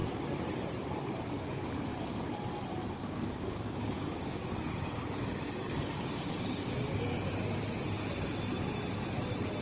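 Steady city street traffic noise: the low, even hum of cars and buses moving along the road, with no single vehicle standing out.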